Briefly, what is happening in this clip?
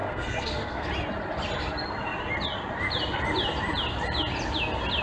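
Wild birds singing outdoors.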